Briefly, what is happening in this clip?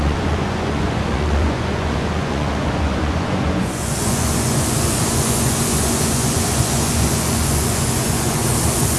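Gravity-feed paint spray gun spraying clear coat over a car door.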